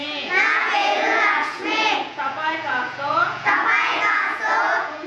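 A group of children reciting Nepali phrases together in chorus, phrase after phrase with short breaks between.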